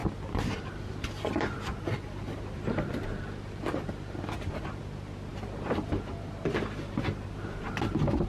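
Folded paper map rustling and crinkling as it is unfolded and handled: irregular crackles, with a louder cluster about one and a half seconds in and another near the end.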